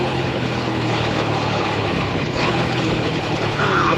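Motor scooter engine running with a steady hum.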